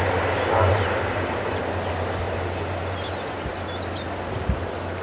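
Air Tractor 402B crop duster's Pratt & Whitney PT6A turboprop running as the plane flies away at low level, its sound slowly fading to a distant rumble.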